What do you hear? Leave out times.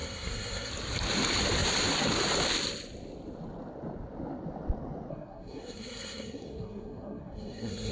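Sea waves washing and sloshing in the shallows, with wind on the microphone.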